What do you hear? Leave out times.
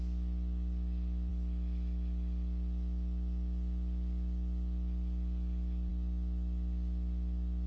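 Steady low electrical mains hum with a buzz of higher overtones.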